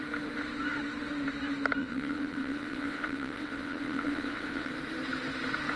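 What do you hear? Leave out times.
Motorboat engine running steadily while towing a banana boat, a drone that wavers slightly in pitch, with water rushing and splashing against the inflatable hull and small ticks of spray.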